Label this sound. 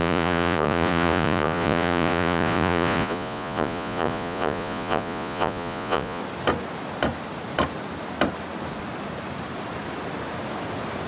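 tool strikes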